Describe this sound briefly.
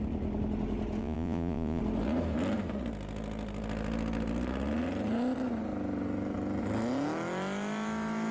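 Old-school dune buggy's engine driving over sand, revving up and down repeatedly.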